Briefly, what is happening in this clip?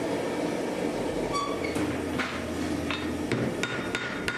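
Hand hammer forging a red-hot steel axe head on an anvil.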